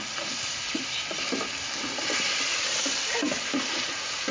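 Chicken pieces sizzling in oil in a square metal pan, stirred with a flat metal spatula. The spatula scrapes and knocks against the pan several times, the sharpest about three and a half seconds in.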